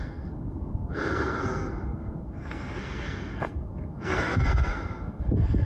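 A person breathing heavily, close to the microphone, in slow breaths about every second and a half. A few low thumps come near the end.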